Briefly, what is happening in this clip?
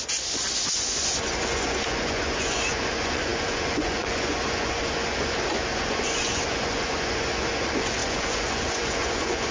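Steady shop machinery noise: a low drone with a faint steady tone, and scattered sharp metallic clicks and knocks.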